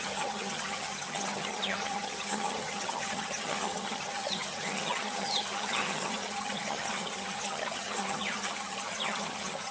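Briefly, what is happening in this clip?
Water running steadily from a plastic hose, trickling and splashing over toy vehicles and into shallow muddy water, with many small drips.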